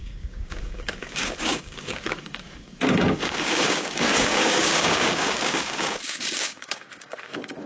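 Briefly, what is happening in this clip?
Paper bag of dry concrete mix handled and torn open, crinkling, with a few knocks.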